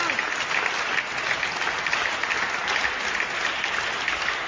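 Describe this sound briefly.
Concert audience applauding.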